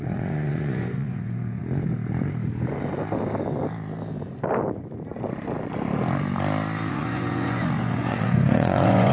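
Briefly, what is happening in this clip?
Pit bike engine revving up and down over and over as it rides the dirt track, the pitch rising and falling with each throttle change.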